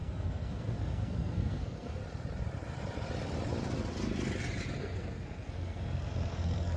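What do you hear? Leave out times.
A convoy of diesel farm tractors driving past with a deep, steady engine drone that swells as the nearest machines pass.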